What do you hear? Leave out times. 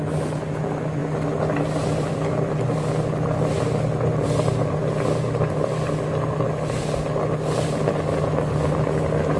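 Clay pot of fish simmering on a stove.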